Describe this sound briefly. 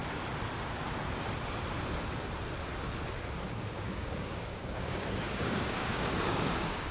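Heavy ocean surf breaking on a beach.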